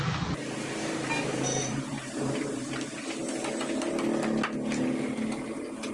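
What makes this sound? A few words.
mallet and chisel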